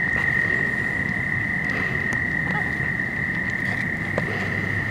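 A chorus of frogs trilling: one steady, high-pitched trill that cuts in abruptly just after the start and runs on without a break.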